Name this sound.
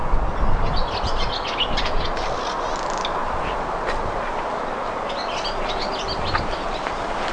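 bird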